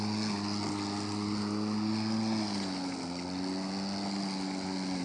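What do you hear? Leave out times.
Homelite UT13124 20-inch corded electric lawnmower running, its motor and blade hum sagging in pitch again and again as it bogs down in tall grass and rising back as the load eases.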